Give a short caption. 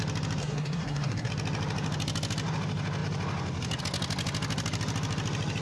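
Deutz D3006 tractor's two-cylinder air-cooled diesel engine running steadily while the tractor drives along, heard from the driver's seat.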